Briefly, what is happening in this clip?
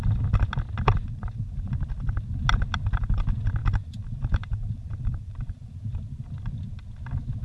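Vehicle driving over a rough dirt road, heard from inside the cab: a steady low rumble of engine and tyres, with frequent short rattles and knocks from the bumpy track.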